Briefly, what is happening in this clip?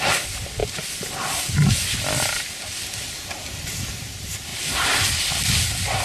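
Lions and an African buffalo fighting.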